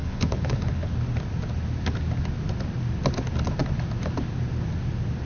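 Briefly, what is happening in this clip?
Typing on a computer keyboard: irregular keystroke clicks in short runs, over a steady low hum.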